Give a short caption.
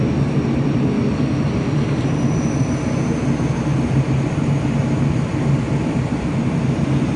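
JCB backhoe loader's diesel engine running steadily.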